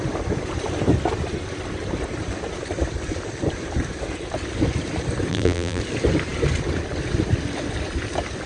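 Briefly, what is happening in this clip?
Wind gusting over the microphone: a rough, uneven low rumble with irregular bumps.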